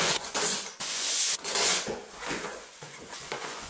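Packing tape being scratched open and peeled off a cardboard box, then crumpled brown kraft packing paper rustling and crinkling as hands dig through it, in a run of uneven noisy bursts.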